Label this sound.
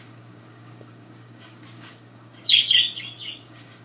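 bird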